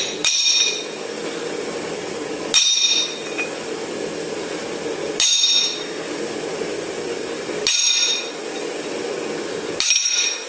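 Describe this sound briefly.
Hammer striking a hand punch held on a cold steel plate on the anvil.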